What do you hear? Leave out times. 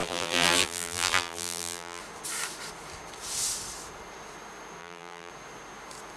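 Sheets of paper being handled and slid across a desk as a written page is swapped for a blank one.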